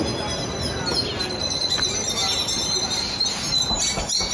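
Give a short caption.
Birds chirping and twittering in many short, quick calls, with a steady high trill running underneath.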